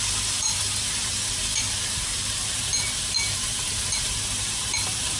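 Ground beef sizzling in hot olive oil in a frying pan, a steady hiss with scattered sharp clicks.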